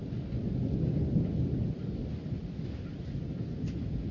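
Thunder rumbling low and continuously during a thunderstorm, with rain faintly audible underneath.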